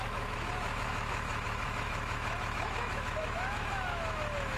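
A vehicle's engine idling with a steady low drone.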